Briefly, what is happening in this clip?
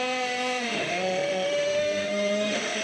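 Chainsaw engine revved again and again.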